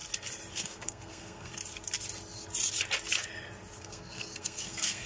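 Paper rustling and light handling sounds of a school exercise book being leafed through and moved on a desk: a few short rustles, the strongest about two and a half seconds in and again near the end, over a faint steady hum.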